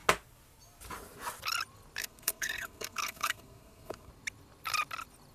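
Irregular short clicks and rubbing of small handling noises as the conductive rubber stylus tip on a Rotring 800+ mechanical pencil is pulled off and another fitted.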